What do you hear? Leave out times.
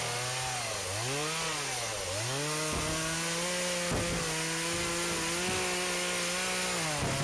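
Two-stroke chainsaw running at idle.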